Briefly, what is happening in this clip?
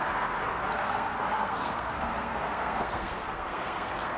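Steady rushing outdoor background noise with no distinct events, in the manner of road traffic and wind along a shoreline.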